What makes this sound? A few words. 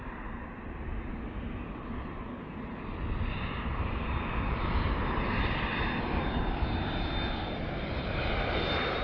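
jet airliner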